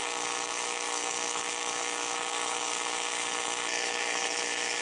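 AC TIG welding arc on aluminium from a Bossweld TS200 inverter welder set to about 70 amps: a loud, steady buzz with a bright hiss over it.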